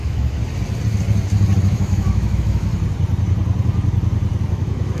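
Road traffic on a city street: a steady low rumble of passing cars.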